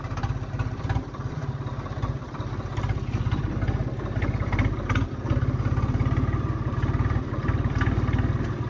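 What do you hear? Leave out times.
Farm tractor's diesel engine running steadily, with occasional rattles and clicks.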